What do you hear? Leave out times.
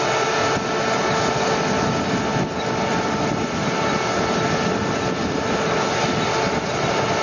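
Heavy logging machinery running steadily: diesel engines under load with a steady high whine over the engine noise.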